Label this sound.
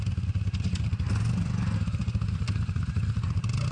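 ATV engine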